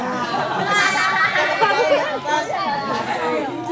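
Several people talking over one another, no single clear voice.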